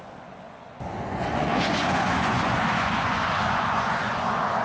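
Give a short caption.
Land Rover Defender driving past.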